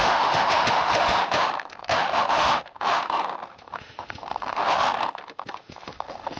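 Paintball markers firing in rapid bursts of popping shots, several bursts a couple of seconds long with short gaps between them, over loud rustling and scraping close to the microphone.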